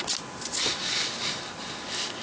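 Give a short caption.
Fingers handling the paper of a spiral-bound notebook.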